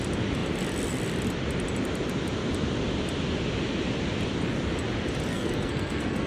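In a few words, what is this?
waterfall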